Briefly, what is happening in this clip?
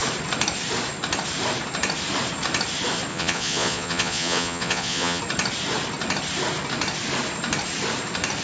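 Plastic bag blocking machine running, its mechanism cycling in a fast, even rhythm of clattering strokes.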